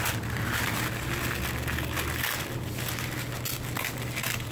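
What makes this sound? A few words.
paper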